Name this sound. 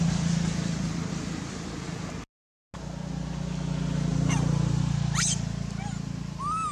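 monkey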